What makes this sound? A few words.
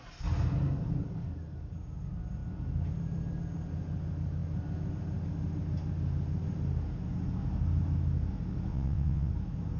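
truck engine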